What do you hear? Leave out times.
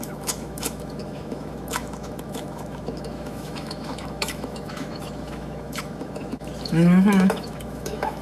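A person chewing a mouthful of ramen noodles, with small wet mouth clicks and smacks.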